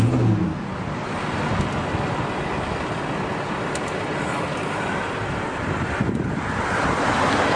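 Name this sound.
wind and traffic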